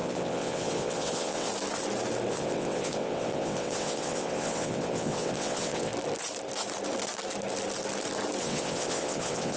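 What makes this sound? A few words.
handling noise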